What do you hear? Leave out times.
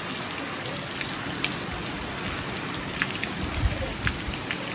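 Heavy rain falling steadily, a constant hiss with scattered sharper drips and taps close by.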